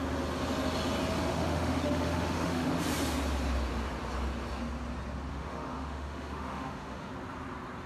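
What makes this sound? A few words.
traffic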